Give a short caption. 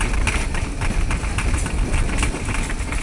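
Alpine coaster cart running at speed on tubular steel rails: a loud, continuous wheel rumble and rattle with wind rushing over the microphone.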